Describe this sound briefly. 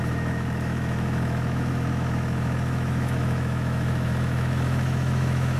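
Dongfeng 244 tractor's diesel engine running steadily while pulling a plough, heard from the driver's seat.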